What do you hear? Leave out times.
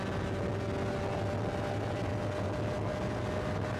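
Spec Miata race car's four-cylinder engine heard from inside the cockpit on a wet track.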